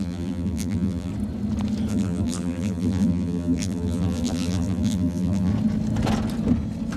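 Steady low drone of a van's engine and road noise heard from inside the cabin, with scattered light clicks and crinkles from a paper food wrapper being handled.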